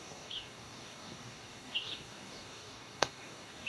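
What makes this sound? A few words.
bird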